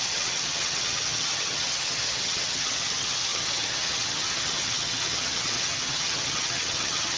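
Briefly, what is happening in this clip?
Plasma torch of an automated pipe-cutting machine cutting through a 10-inch steel pipe: a loud, steady hiss with a low steady hum underneath.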